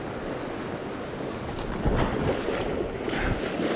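Rushing of a fast, snowmelt-swollen mountain stream, with legs in waders splashing through it while wading across; heavier splashes come about two seconds in and again near the end.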